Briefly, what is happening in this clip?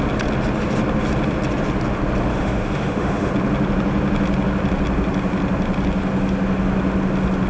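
Car engine and tyres running steadily at road speed, heard from inside the cabin as a constant low drone over road noise.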